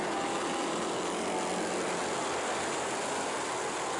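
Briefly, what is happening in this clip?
A pack of Thunder Stock race cars racing together on a dirt oval, their engines blending into one loud, steady din.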